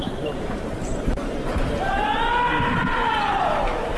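A fencer's drawn-out shout after a touch is scored, about two seconds long, rising slightly and then falling in pitch. Before it come light taps of footwork on the piste.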